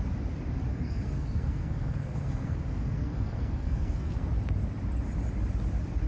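Wind rumbling on the microphone over outdoor ambience, with a few faint, short, high chirps.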